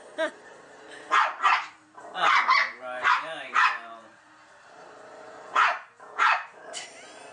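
Toy poodle barking excitedly at dogs on a television: about nine short barks in ones and twos, with the TV's sound faintly underneath.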